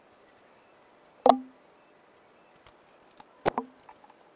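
Two sharp metal clanks about two seconds apart, each with a short ringing tail, as steel pieces knock against a steel workbench; a few lighter clicks fall between them.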